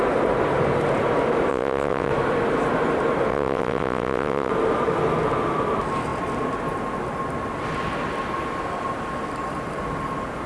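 Electric train running through the station, a steady rumble with a held whine that sinks slightly in pitch and slowly fades.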